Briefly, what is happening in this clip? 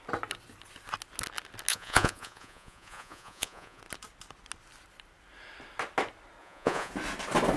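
Handling noise as a camera is carried and set down, and as a person moves close to it: a string of sharp knocks and clicks.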